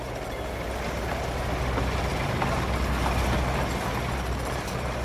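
Added ambient soundtrack: a dense, low rumbling noise that swells to its loudest about three and a half seconds in, then eases off.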